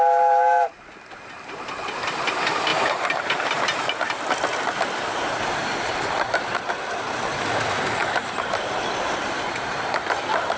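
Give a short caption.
Romney, Hythe & Dymchurch Railway 15-inch-gauge steam train.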